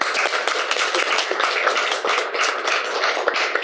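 Audience applauding: a dense, steady patter of many hand claps that starts suddenly.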